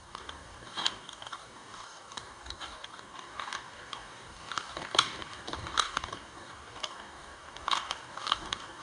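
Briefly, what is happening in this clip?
Plastic 3x3 Rubik's Cube being turned by hand: its layers click and clack in irregular runs of short snaps, a few of them sharper and louder.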